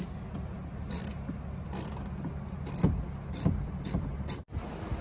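Hand ratchet clicking in short, irregular runs while grab-handle bolts are tightened into the truck's cab roof.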